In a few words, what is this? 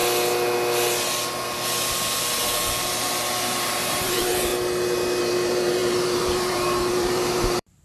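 vacuum cleaner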